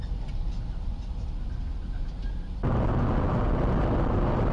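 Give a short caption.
Dash-cam recording of a car on the road.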